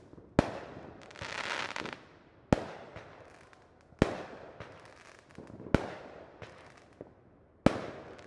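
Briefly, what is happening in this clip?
Consumer fireworks set off by neighbours.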